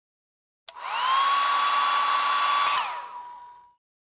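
Handheld hair dryer switched on with a click about a second in. Its motor whines up to a steady pitch over rushing air, then it is switched off about two seconds later and winds down, fading out.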